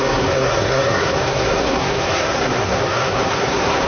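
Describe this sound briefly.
Motorboat engine running steadily at speed while towing a tube, with water rushing in its wake.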